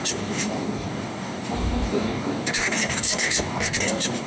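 Pen writing on lined notebook paper: faint scratching strokes, a few near the start and then a steady run of them from a little under three seconds in.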